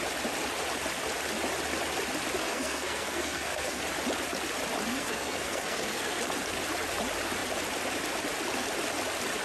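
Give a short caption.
A small, fast stream rushing and splashing over rocks and a submerged board.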